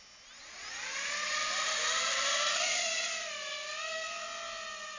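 DJI FPV drone taking off: its four motors and propellers spin up into a rising whine, then settle into a steady pitch as it hovers and flies off, growing slightly fainter.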